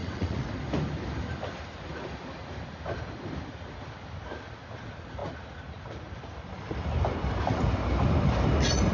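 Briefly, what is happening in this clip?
Rail noise from a passing train.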